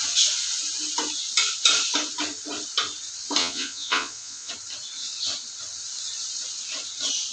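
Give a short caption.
Omelette sizzling in oil in a non-stick frying pan, with a spatula scraping and tapping against the pan as it presses and turns the omelette.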